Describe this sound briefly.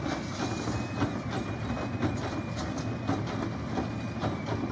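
Automated side-loading garbage truck at work: diesel engine running and the hydraulic arm lifting and dumping wheeled trash carts, with clanks and knocks of the carts and arm.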